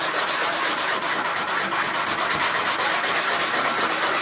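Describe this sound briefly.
220-grit sandpaper rubbed by hand in fast, short back-and-forth strokes over an aluminum wing skin, working out a scratch.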